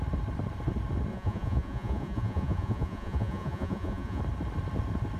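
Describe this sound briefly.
2004 Toyota Tacoma 3.4-litre V6 idling steadily, heard close to the accessory belt and a pulley, with a steady whine over the engine noise. The owner cannot tell whether the noise comes from the A/C compressor clutch, the compressor or a bearing.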